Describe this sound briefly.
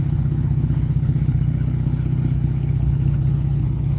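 Dodge Charger engine idling: a steady, even low rumble.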